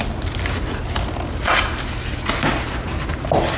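Sharp knocks and taps of wood: gloved hands working at the lid of a wooden crate to pry it open, a few distinct knocks about a second apart.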